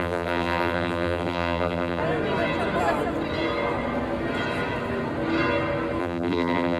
(binaural) while wandering around Vatican area i was swarmed by crowd of all nationalities, leaving the St. Peter's Square. bells were ringing intensely all over the city, echoes coming from all directions.
Rome, Italy